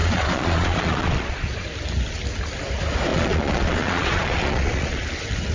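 Small sea waves washing in at the shore, swelling twice, with wind rumbling on the microphone.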